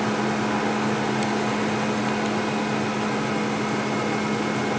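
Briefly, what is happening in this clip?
Bucket truck's engine running steadily to power the boom hydraulics: a constant mechanical hum with a steady droning tone.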